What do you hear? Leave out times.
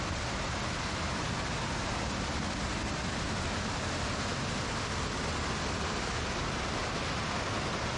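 Steady rush of a river pouring over small rocky cascades into pools, an even hiss that holds without change.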